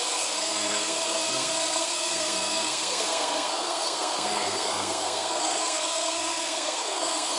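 Brushless outrunner motors of a quadcopter, 1000 Kv and without propellers, spinning at low throttle after arming: a steady whir with a faint high whine.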